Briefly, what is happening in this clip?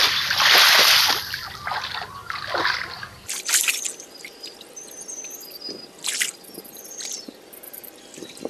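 Hands splashing and sloshing in shallow muddy water while groping for a fish by hand.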